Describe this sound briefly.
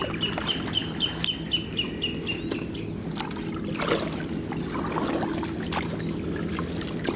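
Kayak paddling: the paddle dipping and knocking, water splashing and dripping off the blades, over a steady low hum.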